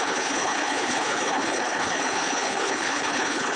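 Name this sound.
blender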